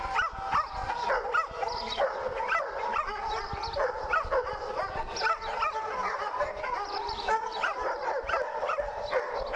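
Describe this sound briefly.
Many dogs barking at once, a steady din of overlapping barks with no let-up.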